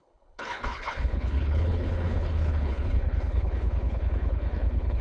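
Yamaha adventure motorcycle engine being started: a brief starter whirr about half a second in, the engine catching about a second in, then running steadily with a low, even pulse.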